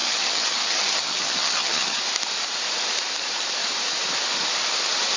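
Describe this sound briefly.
Steady rush of heavy rain and floodwater: runoff pouring down a bank and surging across a road.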